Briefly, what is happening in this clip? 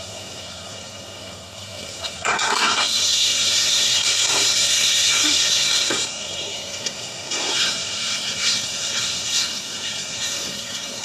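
A steel spatula scraping and clicking against a steel kadhai while onions, chillies, curry leaves and turmeric sizzle in hot oil.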